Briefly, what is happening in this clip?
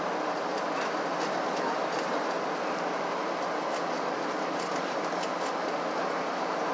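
Steady cabin noise inside a Boeing 737-700 on descent: the rush of air over the fuselage and the hum of its CFM56 turbofans, even and unchanging.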